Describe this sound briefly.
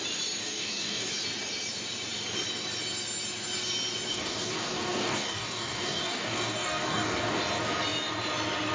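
Freight train cars rolling past, their steel wheels squealing against the rail in several steady high tones over the rumble of the wheels.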